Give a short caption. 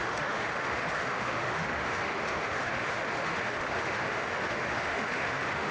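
Large football-stadium crowd applauding, a steady wash of clapping from the stands.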